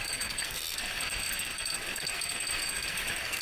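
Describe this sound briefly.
Shimano Stratic spinning reel being cranked steadily, a faint whirring rattle with a few sharp clicks.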